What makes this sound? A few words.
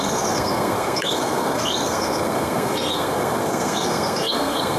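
bird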